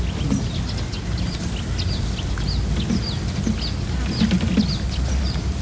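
Birds chirping: many short, quick high calls repeating throughout, over a steady low rumble.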